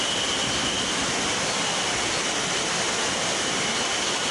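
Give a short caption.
River water running over stones makes a steady rushing haze. Over it comes a steady high buzzing insect chorus, which the uploader takes for cicadas already calling in late May. The chorus comes and goes in long stretches.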